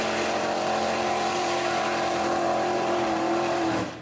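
Big-block V8 race engine of a Mazda-bodied mega mud truck held at high revs as the tires churn through the bog, with mud and water spraying. The steady engine note drops off abruptly about four seconds in.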